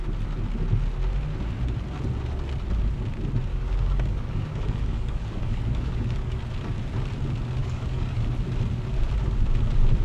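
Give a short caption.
A car driving on a wet road in rain, heard from inside the cabin.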